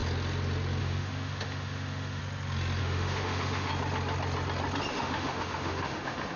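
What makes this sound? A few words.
bulldozer engine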